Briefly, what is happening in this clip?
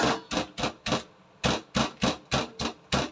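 Wooden rolling pin beating chicken breast flat inside a plastic bag on a plastic cutting board, used as a meat mallet.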